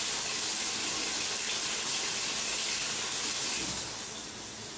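Kitchen faucet running into a stainless steel sink, a steady rush of water. About four seconds in the rush fades noticeably, as the wetted leak-detector switch shuts off the house water supply.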